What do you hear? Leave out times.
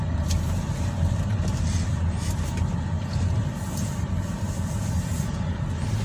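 Steady low vehicle rumble heard from inside a car cabin, with faint steady tones above it and scattered faint clicks.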